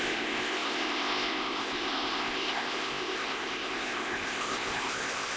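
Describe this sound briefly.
Skis sliding and scraping over packed, chopped-up snow at slow speed, a steady rushing hiss, with a faint steady hum underneath.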